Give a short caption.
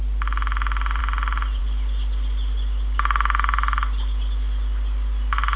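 Garden birds calling over a loud, steady low hum.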